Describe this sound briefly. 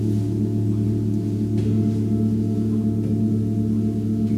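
Tibetan seven-metal singing bowls ringing in long, overlapping deep tones that waver with a slow beat.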